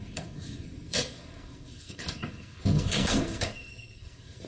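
A door being handled and shut: a sharp click about a second in, then a loud cluster of knocks and rattles around three seconds in.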